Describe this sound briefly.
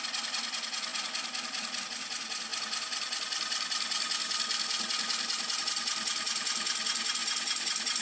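Bowl gouge cutting into a large wooden bowl blank spinning on a lathe: a steady, dense rasping hiss of shavings peeling off.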